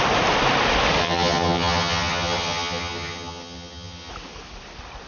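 Small Mediterranean Sea waves breaking and washing up the beach, fading gradually until faint by the end.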